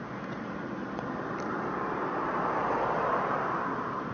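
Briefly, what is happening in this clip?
Road traffic passing.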